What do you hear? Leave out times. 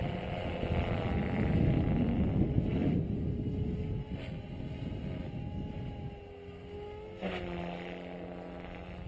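Wind buffeting the microphone over the faint whine of an SAB Goblin 500 electric RC helicopter in flight, its pitch rising and falling as it manoeuvres.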